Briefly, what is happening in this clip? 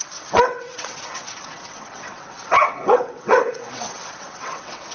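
Seven-week-old puppies yapping.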